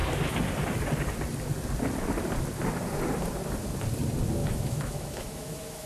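Thunder rumbling over steady rain, dying down near the end.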